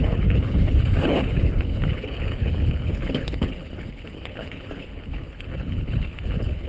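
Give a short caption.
Downhill mountain bike rolling fast over a rocky gravel trail.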